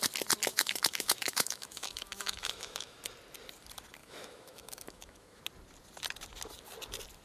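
Crinkling of a wrapper handled in the hands: dense crinkles for about the first two seconds, then scattered quieter ones.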